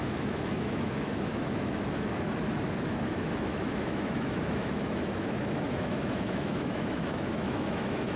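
River cruise ship's engines running as it passes, a steady low drone with no change in level.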